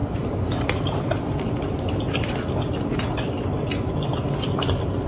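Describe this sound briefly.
A person chewing a mouthful of a tortilla and seaweed wrap, quiet, with small wet clicks and soft crunches scattered throughout.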